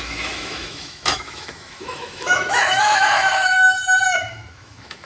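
A rooster crows once, one long call of about two seconds in the second half, rising at the start, then held and cut off. Earlier comes a single sharp knock about a second in.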